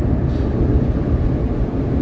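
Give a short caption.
Inside a moving Siemens Nexas electric train: the steady low rumble of the carriage running along the track, with a few sharp clicks and knocks scattered through it.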